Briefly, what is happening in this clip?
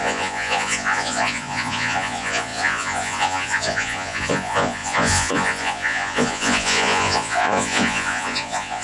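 Dry straw nesting material rustling and crackling as a hen shifts, rises and lays an egg in her nest box.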